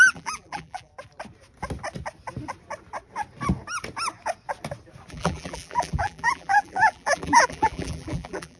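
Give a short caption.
Litter of three-week-old Bully puppies whining and squealing: many short, high-pitched cries overlapping one another, with brief lulls, over low scuffling bumps.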